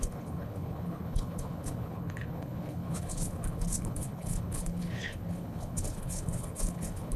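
Pastry brush working oil onto portabella mushroom caps on a foil-lined sheet pan: quiet, irregular light taps and scratchy brush strokes, busier in the second half, over a low steady hum.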